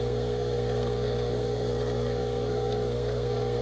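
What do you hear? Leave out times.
Espresso machine's vibratory pump humming steadily while a shot pulls into a glass.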